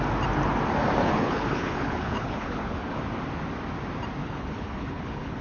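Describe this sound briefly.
Street traffic passing a signalised crossing, under the slow, regular tick of an Australian pedestrian crossing push-button's locator tone.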